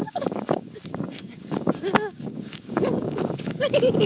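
A woman's short wordless vocal sounds close to a phone microphone, with a rising-and-falling one about two seconds in. Wind buffets the microphone, growing louder about three seconds in.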